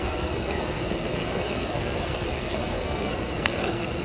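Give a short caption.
Steady rush of turbulent tailwater churning below a hydroelectric dam's outflow, with a faint steady hum underneath and a few light ticks.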